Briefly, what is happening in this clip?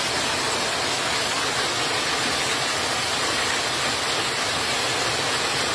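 Heavy rain and hail pouring down, a steady dense hiss.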